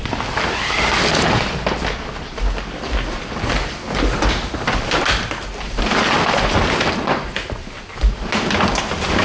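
Stiff sailcloth rustling and swishing as a large sail is gathered up and moved, with scattered clicks and knocks, the sharpest about five seconds in.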